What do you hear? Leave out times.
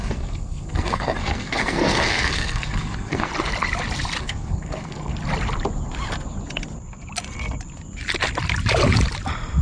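Hooked redfish thrashing at the water's surface while it is fought and reeled in to a kayak: repeated irregular splashes.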